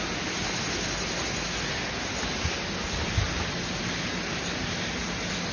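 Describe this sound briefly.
Mountain valley stream rushing steadily over rocks, an even hiss of running water.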